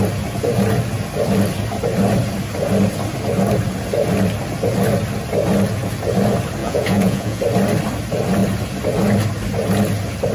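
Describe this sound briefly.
GE Imagination 10 kg top-load washing machine agitating a load of sofa covers.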